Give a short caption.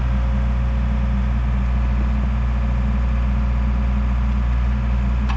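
Diesel excavator engine idling steadily while it warms up, with a few light clicks.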